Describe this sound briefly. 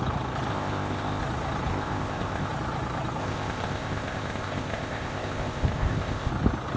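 Volvo FH500's 13-litre straight-six diesel idling steadily.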